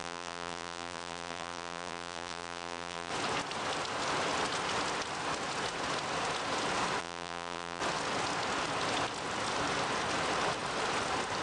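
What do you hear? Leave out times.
Steady rain falling on trees and grass.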